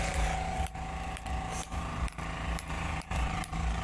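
A machine running steadily with a low hum, and a sharp click repeating about twice a second.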